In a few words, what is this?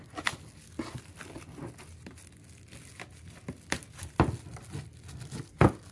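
cellophane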